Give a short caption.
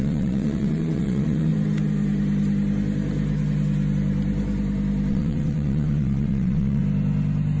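Lamborghini Huracán's 5.2-litre V10 running at a steady, even engine note.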